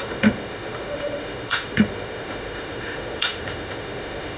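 Side cutters snipping the excess legs off a freshly soldered IGBT on a circuit board: three sharp snips about 1.7 seconds apart, each followed by a fainter click.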